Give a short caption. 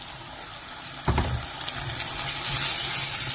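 Hot oil sizzling in a nonstick pan as grated tomatoes are poured onto frying onion, garlic and diced peppers and stirred in with a silicone spatula.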